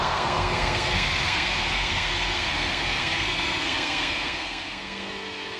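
Eurostar high-speed train passing at speed: a rushing noise that swells in the first second and holds, with a faint tone sliding down in pitch as it goes by, then fades away near the end.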